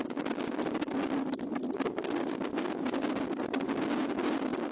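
Thunderstorm downburst wind gusting hard over heavy rain: a steady rush of noise with wind buffeting the microphone and fine crackle from the rain.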